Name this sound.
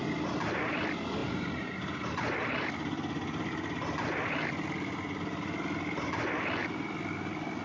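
tractor engine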